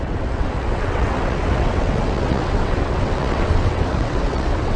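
Ocean surf breaking and washing onto a sandy beach, a steady wash of noise, with wind rumbling on the microphone.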